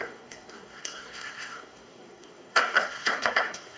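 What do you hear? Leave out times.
A knife and fork cutting through a fried pancake pie on a porcelain plate, the blade sawing and the cutlery scraping and clicking against the plate in quick strokes.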